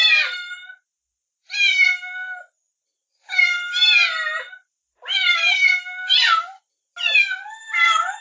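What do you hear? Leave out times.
Kittens mewing over and over in high, thin calls.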